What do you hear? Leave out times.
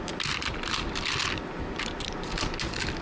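Small round resin beads clicking and clattering against each other in a plastic basket as a hand rakes through them, a quick irregular patter of clicks.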